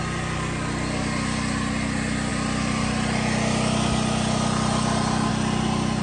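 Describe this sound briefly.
A small engine running steadily at a constant speed, with a few short knocks.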